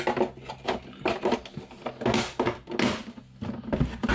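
Plastic housing of a JNC660 jump box being pressed and worked back together by hand: a run of knocks and clicks as the cover's tabs are lined up, the sharpest knocks about two and three seconds in.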